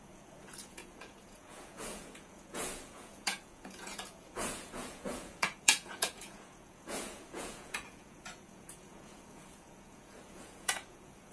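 Eating by hand: fingers mixing rice on a plate, with scattered short clinks and taps of a spoon against crockery, the sharpest about six seconds in.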